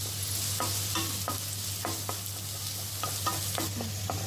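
Chopped onions and crushed garlic frying in oil in a nonstick kadai, a steady sizzle, while a wooden spatula stirs them, tapping and scraping against the pan about twice a second at an uneven pace.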